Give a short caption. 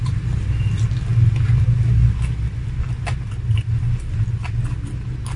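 Close-up chewing and biting of grilled chicken, with many small scattered mouth clicks.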